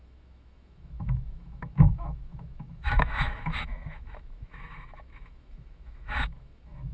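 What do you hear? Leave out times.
Water splashing and knocking against a Hobie Adventure Island kayak's plastic hull, with gear clattering, in several loud clusters separated by quieter stretches.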